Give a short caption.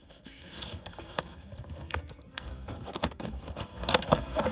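Cardboard pistol box being opened and handled.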